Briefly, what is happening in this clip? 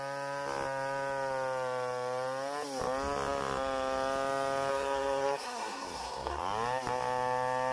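Stihl 070 two-stroke chainsaw running at high throttle under load, freehand rip-cutting lengthwise through an Acacia mangium log. The engine pitch wavers with the load.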